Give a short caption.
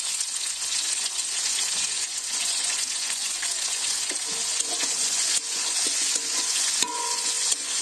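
Cauliflower and potatoes sizzling in hot oil in an aluminium kadai, stirred with a metal spatula that scrapes against the pan.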